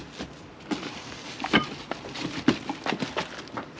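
Packaging being handled and opened to unpack a new brake disc: a string of irregular rustles, scrapes and short knocks.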